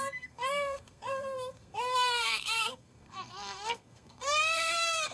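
Infant crying: a string of about six short wails with brief gaps between them, the last one running on.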